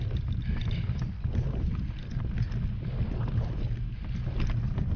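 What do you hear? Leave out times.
Wind buffeting the microphone of a riding mountain bike, with a steady heavy rumble of tyres and frame on a rough trail and scattered clicks and knocks as the bike rattles over bumps.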